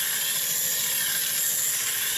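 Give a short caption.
Spinning steel flywheel gyroscope whirring on its nail tip as it precesses.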